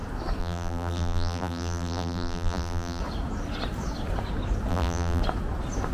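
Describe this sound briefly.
Small birds chirping in quick runs of short, falling high notes over a steady low street hum.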